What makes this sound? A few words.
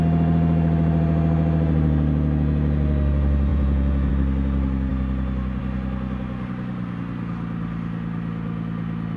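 car engine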